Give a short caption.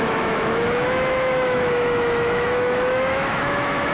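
Radio-controlled model aircraft's motor and propeller, heard from a camera riding aboard: a steady whine over heavy wind rush.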